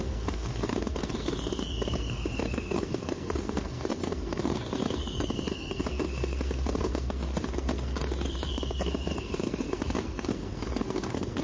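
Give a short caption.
Display fireworks going off in a dense, continuous barrage of bangs and crackling with deep booms.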